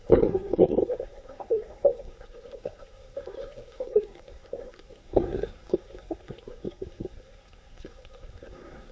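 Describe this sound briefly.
Muffled underwater sound picked up through a submerged camera's waterproof housing: water sloshing and gurgling.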